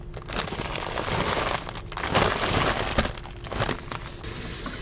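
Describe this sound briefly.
Kitchen tap water running into a stainless steel sink over yu choy being rinsed. Several short bursts of splashing come first.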